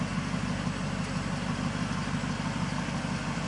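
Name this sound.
truck engine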